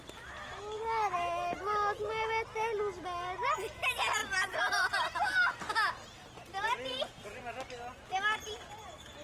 Av. 4 Ote., Centro, Cholula, Pue., Mexique - Cholula - jardin public - "1-2-3 soleil..."
Cholula
dans le jardin public, ambiance "1-2-3 soleil..."